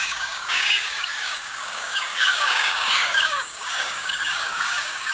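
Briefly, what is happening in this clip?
A mixed flock of macaws and smaller parrots calling all at once: many overlapping squawking calls in a dense, unbroken chorus.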